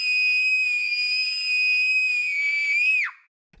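A girl's long, high-pitched scream, held at one pitch and dropping in pitch as it cuts off a little over three seconds in; she is screaming in fright at a large grasshopper held up close to her face.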